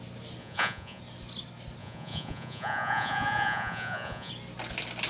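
A rooster crows once, about three seconds in: one call of about a second and a half that drops in pitch at the end. Earlier, about a second in, there is a single sharp click.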